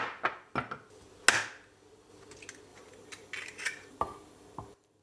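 Kitchen bowl and utensils knocking and clinking: four sharp knocks in the first second and a half, then lighter clatter, cutting off suddenly about five seconds in.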